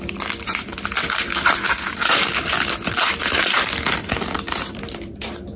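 Foil wrapper of a Pokémon trading card booster pack crinkling and tearing as it is ripped open by hand. There is a dense run of crackles that dies away about four and a half seconds in.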